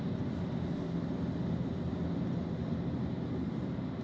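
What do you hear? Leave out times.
A car driving at motorway speed, heard from inside the cabin: a steady drone of engine and road noise.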